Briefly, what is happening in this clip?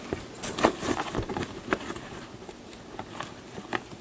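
Marker pen writing on a paper score sheet.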